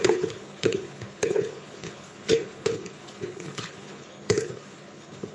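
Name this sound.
plastic bottle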